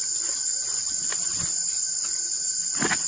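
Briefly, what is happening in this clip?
Steady high-pitched insect chorus.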